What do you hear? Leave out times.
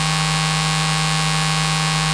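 Steady electrical hum with hiss, one low tone strongest over many fainter steady tones.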